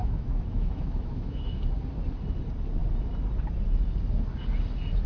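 Steady low rumble of city street traffic, with several short high-pitched beeps from about one and a half seconds in.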